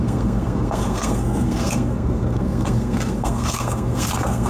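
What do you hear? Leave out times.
A fork clinking and scraping against a stainless steel mixing bowl while thick, sticky dumpling dough is stirred, in quick irregular knocks. A steady low hum runs underneath.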